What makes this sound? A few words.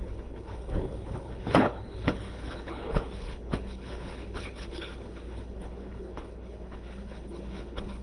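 condenser fan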